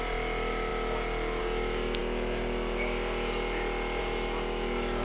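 A steady electric buzz, with one sharp click about two seconds in.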